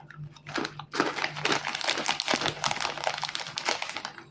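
Metallised plastic snack bag crinkling as hands open it and reach in for a cheese puff, for about three seconds starting about half a second in.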